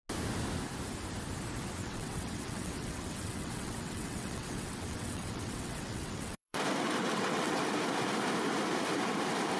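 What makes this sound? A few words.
stream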